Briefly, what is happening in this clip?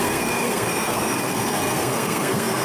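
A machine running steadily with an even whir, with a few faint high steady tones over it.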